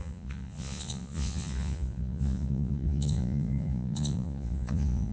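Several separate computer mouse clicks, spaced irregularly, over a low steady hum from the recording setup.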